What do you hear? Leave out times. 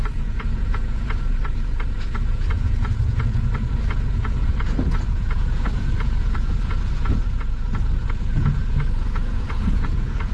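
Tractor-trailer truck's diesel engine idling steadily, heard from inside the cab.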